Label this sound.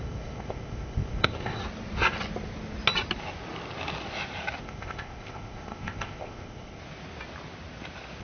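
cooking utensils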